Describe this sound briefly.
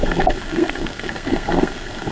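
Muffled underwater water noise picked up by a camera underwater, gurgling and uneven.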